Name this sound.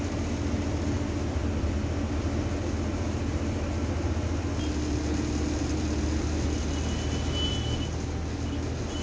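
bus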